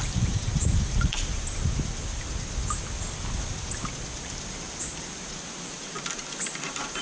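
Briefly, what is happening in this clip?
Plastic fishing kayak's hull scraping and knocking over a shallow rocky creek bed.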